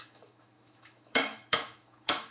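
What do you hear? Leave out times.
Close-up chewing of a mouthful of jajangbap (rice in black bean sauce), mouth closed.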